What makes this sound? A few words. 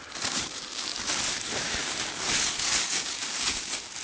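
rustling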